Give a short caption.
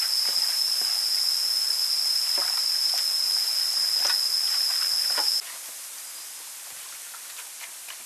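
Hands kneading seasoned raw pig intestines in a metal tray, making scattered small clicks, over a steady high-pitched insect drone.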